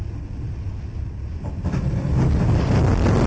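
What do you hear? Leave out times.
A Union Pacific freight train running into a tornado: a heavy, steady low rumble of the train mixed with the storm's wind.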